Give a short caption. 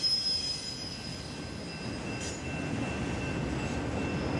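Freight train of autorack cars rolling past on steel rails, a steady rumble of wheels and car bodies, with high-pitched wheel squeal that comes and goes throughout.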